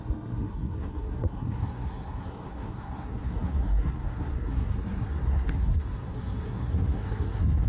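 Wind rumbling over the microphone of a camera riding on a moving road bicycle, with road noise underneath; a single sharp click about a second in, and the wind grows louder near the end.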